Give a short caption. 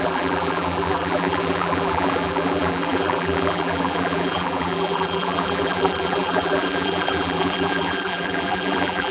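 Yamagata Shinkansen E3 series 2000 train passing through a station on the adjacent track.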